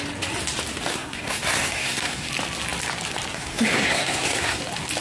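Plastic packaging crinkling and rustling as a plastic mailer bag is pulled off a bubble-wrapped parcel, with a louder rustle about four seconds in.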